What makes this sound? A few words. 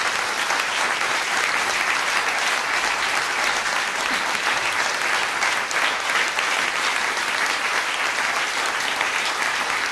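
applause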